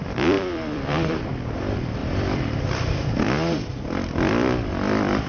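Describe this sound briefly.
Dirt bike engine heard on board, revving up and dropping back again and again as the rider accelerates and backs off around the track.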